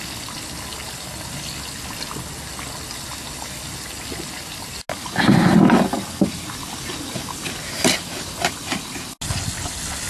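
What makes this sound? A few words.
frying oil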